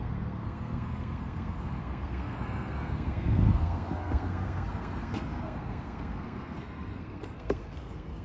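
Outdoor street ambience: a steady hum of road traffic, with a few light clicks near the end.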